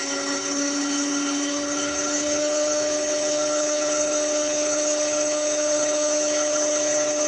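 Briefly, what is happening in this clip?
MultiCam CNC router spindle spinning up.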